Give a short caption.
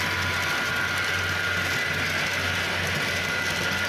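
Model train running on a layout's track: a steady low rumble with a faint high whine and hiss.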